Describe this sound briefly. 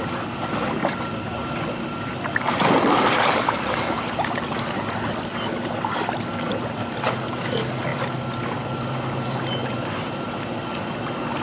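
Pool water splashing and sloshing as dogs swim and wade through it in an above-ground pool.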